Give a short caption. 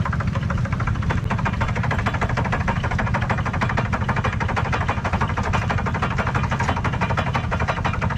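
Belt-driven vintage thicknesser (wood planer) running with a board being fed through it.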